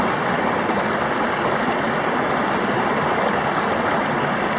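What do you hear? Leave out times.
A small creek flowing steadily over rocks and stones.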